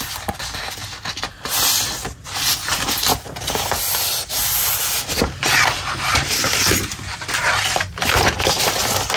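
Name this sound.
paper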